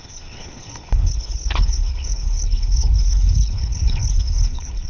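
Insects chirping steadily in a high, rhythmic pulse, with a few short bird calls. About a second in a low rumble starts and becomes the loudest sound, fading near the end.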